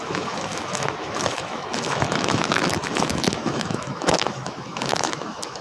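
Scattered raindrops ticking and crackling irregularly over a faint steady hiss, with two louder taps a little after four and five seconds in.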